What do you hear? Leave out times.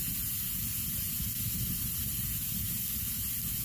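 Small wood fire of birch bark and kindling crackling with sparse, sharp pops and snaps.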